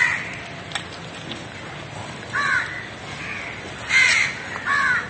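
Crows cawing: several separate harsh calls, the loudest about four seconds in.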